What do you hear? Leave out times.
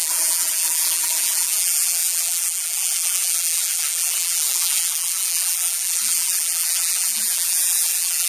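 Whole spring chickens sizzling steadily in a hot enamelled cast-iron pot, the fat and the freshly added orange juice hissing and steaming.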